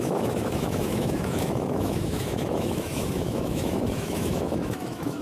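Skate wheels rolling over pavement, a steady rough rumble.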